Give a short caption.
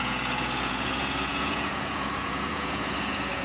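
Farm tractor's diesel engine running steadily as it pulls a rotary tiller bed-former through the soil, its pitch wavering slightly.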